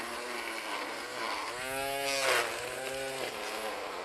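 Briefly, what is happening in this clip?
Ryobi 18-volt cordless electric string trimmer running and cutting grass, its motor whine rising and falling in pitch again and again.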